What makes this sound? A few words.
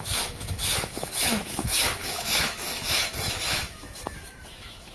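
broom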